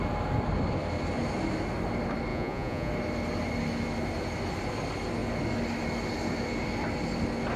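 Steady machine noise of an aircraft refueling: the Jet A fuel truck's pump running as fuel is pumped into the Airbus A320's wing, with a steady high whine above it.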